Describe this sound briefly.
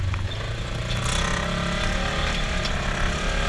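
Polaris RZR side-by-side's engine running under throttle.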